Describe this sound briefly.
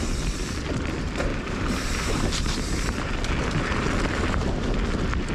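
Wind buffeting the microphone of a camera riding along on a mountain bike descending a dirt singletrack, mixed with the steady rumble and rattle of the bike's tyres rolling over the trail.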